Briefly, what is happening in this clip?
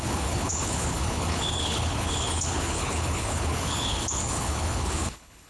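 Outdoor ambience: a few short bird chirps over a steady low rumble.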